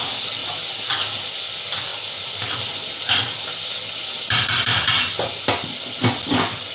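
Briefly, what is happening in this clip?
Food sizzling steadily in a pot on the stove while a metal utensil stirs and scrapes, with scattered clinks and knocks of metal against the steel pots.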